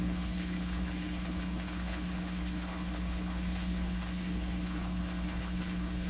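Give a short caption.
Steady electrical mains hum with a layer of hiss, the noise floor of a silent archival film transfer; no aircraft sound is heard.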